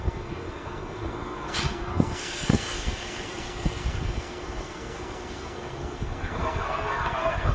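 JR Kyushu 415 series electric multiple unit starting to pull out from a station platform. There is a short blast of compressed-air hiss about one and a half seconds in, and the train noise grows toward the end as it gets moving.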